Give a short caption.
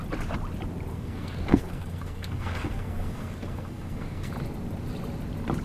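Small boat drifting on choppy water: wind on the microphone and water lapping, under a steady low hum, with scattered light clicks and knocks.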